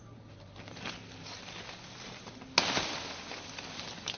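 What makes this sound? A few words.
leaves rustling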